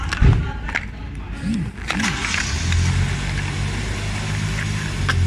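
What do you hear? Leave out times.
Small cardboard spark plug boxes handled and pulled from a packed carton.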